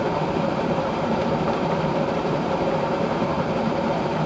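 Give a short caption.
Steady drone inside a moving bus: road and engine noise with a constant hum.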